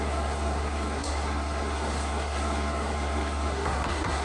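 Thick liver curry simmering and bubbling in a pot, over a steady low hum. Two sharp clicks about four seconds in.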